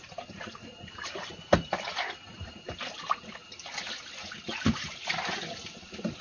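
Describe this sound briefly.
Water splashing and trickling, with irregular knocks and clatter mixed in.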